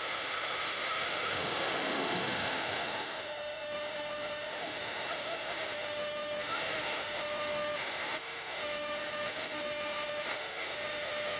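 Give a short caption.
YM4 1325 four-spindle CNC wood router cutting particle board: a steady high-pitched whine of the spindles with cutting noise from the bits.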